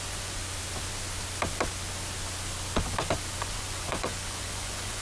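Computer mouse button clicking: a few sharp clicks, mostly in quick pairs, over a low steady electrical hum.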